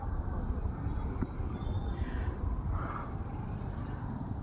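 Yamaha MT-15 motorcycle with its 155 cc single-cylinder engine on the move through traffic: a steady low rumble of riding and wind noise.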